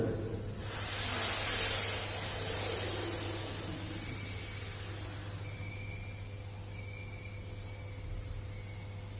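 A long hissing in-breath drawn through lips pursed like a crow's beak (kaki mudra pranayama), starting about half a second in and tapering off over about five seconds. A faint steady low hum lies under it.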